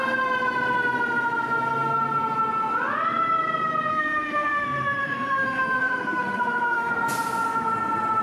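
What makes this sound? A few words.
fire engine siren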